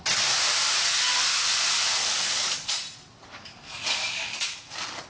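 Large sheet of plastic adhesive film being peeled away: a loud, even ripping hiss for about two and a half seconds that cuts off suddenly, then a few softer rustles of the film sheet being handled.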